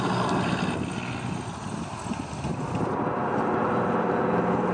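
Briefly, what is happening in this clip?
Floatplane engine and propeller at high power running on the water, a steady drone.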